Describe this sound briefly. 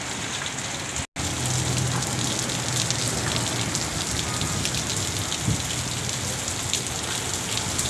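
Heavy rain falling, a steady hiss full of fine drop strikes.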